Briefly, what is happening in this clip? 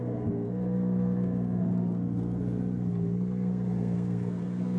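Ford Fiesta WRC rally car's turbocharged 1.6-litre four-cylinder engine running steadily at low revs.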